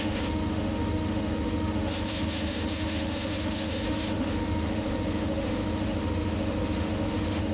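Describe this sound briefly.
Hand sanding of body filler on a car's rear quarter panel: sandpaper on a block rubbed rapidly back and forth in long runs, with a few short breaks. A steady low hum runs underneath.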